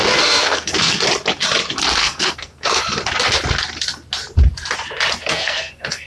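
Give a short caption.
A person climbing up onto a wooden bunk bed.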